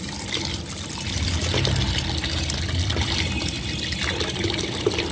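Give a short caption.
Tap water pouring into a steel bowl of raw duck meat pieces as hands swish and rub them clean.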